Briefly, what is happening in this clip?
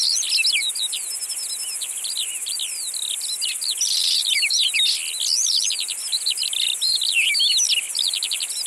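Summer grassland field sound: a steady high insect drone, typical of grasshoppers or bush-crickets stridulating, with songbirds chirping rapidly and continuously over it.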